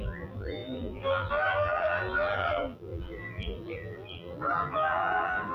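A rooster crowing twice, each crow about a second and a half long, with short high chirps of other birds in between.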